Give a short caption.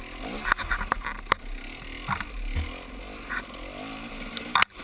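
Dirt bike engine revving up and down over and over, with branches and brush scraping and slapping against the bike and rider and frequent sharp knocks from the rough trail.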